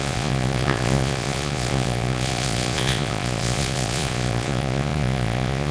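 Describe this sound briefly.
Steady low rumble of a large gas burner running under a steel wok, with a few light scrapes of a ladle stirring the thick coconut-milk sauce.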